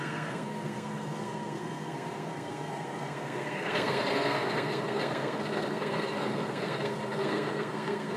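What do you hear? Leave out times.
ECOVACS DEEBOT T30 OMNI docking station auto-emptying the robot's dustbin.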